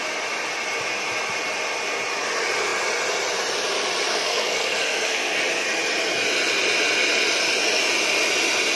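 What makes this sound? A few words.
hair dryer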